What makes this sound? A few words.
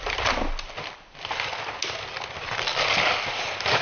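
snow crunching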